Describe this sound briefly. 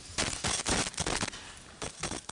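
Several people sitting down at a long table: chairs pulled out, scraped and bumped, with a run of loud irregular knocks and clatters against the table and its microphones.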